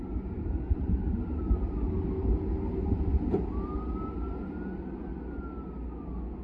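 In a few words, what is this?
siren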